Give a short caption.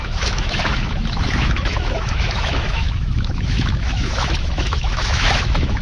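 Wind buffeting the microphone in a steady low rumble.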